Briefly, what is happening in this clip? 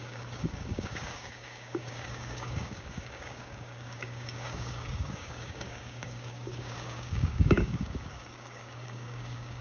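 Chicken feet adobo sizzling in a thick, reducing sauce in a stainless steel pot while a wooden spatula stirs and scrapes through it.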